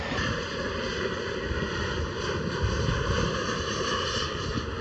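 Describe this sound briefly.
Jet airliner engines on final approach: a Boeing 777 passing low overhead.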